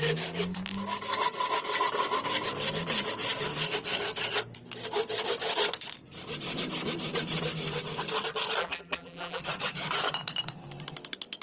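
A hand saw cutting into a wooden block in quick back-and-forth strokes, stopping briefly a few times. Near the end it gives way to a file scraping the wood in shorter, faster strokes.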